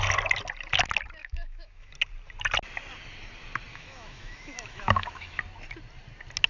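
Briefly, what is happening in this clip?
Seawater sloshing and splashing against a camera held at the waterline in shallow surf, with a low rumble as waves buffet it. It comes in irregular loud surges with quieter gaps between them.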